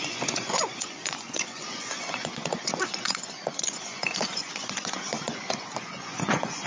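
Broken clay brick tile pieces clacking against one another as they are laid by hand into a sand bed, irregular sharp knocks a few times a second.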